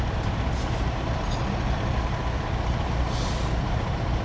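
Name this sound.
fire truck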